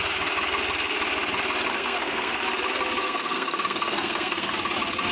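A diesel engine running steadily with a rapid, even clatter, from the tractor pulling the idol's trailer or a generator powering the lights.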